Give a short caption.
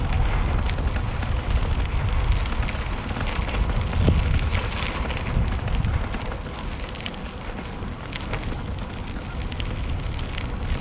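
Wind rushing over the microphone while cycling, a steady low rumble with a constant crackle. It surges louder a few times.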